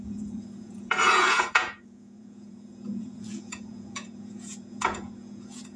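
A metal spatula scraping and clattering against a skillet and a china plate: one loud scrape about a second in, then a few light clinks and taps as fried cornbread fritters are shifted on the plate, over a steady low hum.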